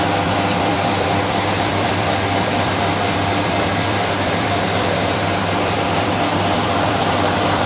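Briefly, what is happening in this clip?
Aquarium water pump running with water circulating: a steady hum under an even rush of moving water, unchanging throughout.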